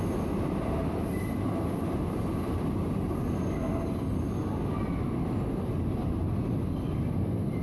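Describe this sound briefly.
R62A subway train's steel wheels squealing as it pulls around a tight loop curve, a high-pitched squeal over a heavy rumble.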